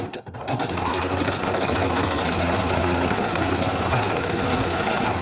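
Electric sewing machine running fast, top-stitching through two layers of fabric and batting. It stops briefly just after the start, then speeds back up with a rising motor whine and runs steadily until it stops near the end.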